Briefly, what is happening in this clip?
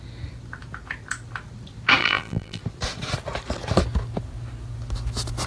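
Handling noise as a phone is moved and set in place: scrapes and light taps against the microphone.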